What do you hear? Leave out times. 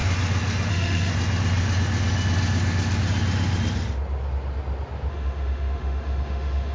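Diesel freight locomotives passing.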